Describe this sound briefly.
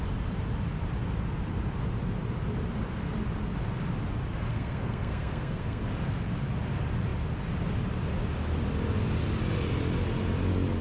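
City road traffic: a steady low rumble of engines and tyres, with several vehicles passing close by.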